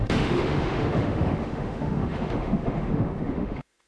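A thunderclap with rolling rumble, sudden and loud just after the start, then a steady roar that cuts off abruptly near the end.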